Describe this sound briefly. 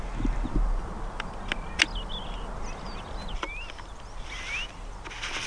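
Hands working a 3D-printed large-format pinhole camera.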